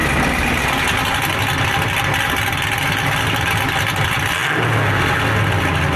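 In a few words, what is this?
car exhaust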